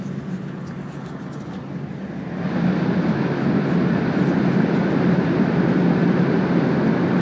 Sound effects > Vehicles
Spanish High Speed Train (AVE) running at 300 km/h (186,41 mph) entering and exiting a couple of tunnels on a trip between Madrid and Valencia. Recorded with the Tascam PCM Recorder app on an Iphone 5, no further processing. Geolocation is aprox.